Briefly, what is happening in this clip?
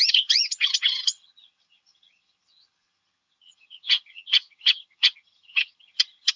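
Small birds chirping: quick runs of short, high calls.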